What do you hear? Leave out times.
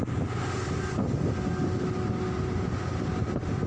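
Heavy diesel machinery running at a steady hum, under gusting wind noise on the microphone.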